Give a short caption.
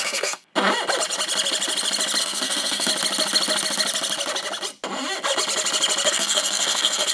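Hand dovetail saw cutting through a hardwood block against a saw guide: a rasping run of quick strokes in several stretches with short breaks between them, the last stretch louder and more even.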